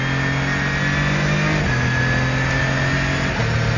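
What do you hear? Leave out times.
Radical RXC race car's engine heard from the cockpit under hard acceleration, its pitch climbing through the revs and stepping at several quick gear changes, with a high whine riding above it.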